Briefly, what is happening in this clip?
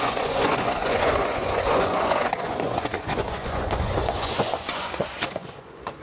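Skateboard wheels rolling over rough asphalt, broken by several sharp clacks of the board popping and landing.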